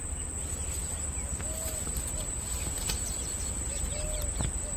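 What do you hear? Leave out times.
Insects trilling steadily at a high, even pitch.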